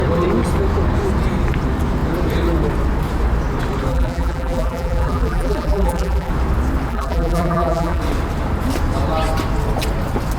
Independence Place, Minsk, Belarus, at the church
2 August